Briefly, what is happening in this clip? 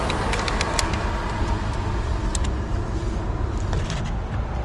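Steady low background rumble.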